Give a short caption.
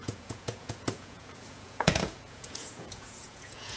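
Plastic spice containers handled on a wooden counter: a few small clicks.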